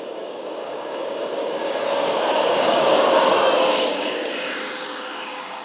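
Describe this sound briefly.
Electric ducted fans (Schübeler HDS 120 mm) of a large RC Airbus A350 model running at take-off power, a high whine over a rushing noise.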